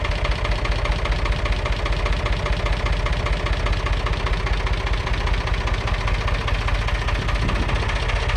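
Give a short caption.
David Brown 880 Selectamatic tractor's 2.7-litre three-cylinder diesel engine idling steadily.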